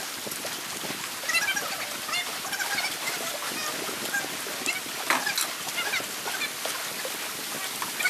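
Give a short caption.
Steady hiss of wind and lake water, broken by a few sharp knocks and short bursts of high chirping.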